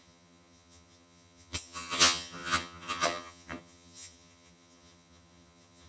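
Steel surgical instruments (needle holder and hemostats) clicking and clinking as they are handled during a knot tie: a quick, irregular series of sharp metal clicks starting a little under two seconds in and lasting about two seconds.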